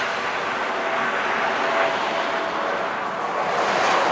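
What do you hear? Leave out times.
Road traffic.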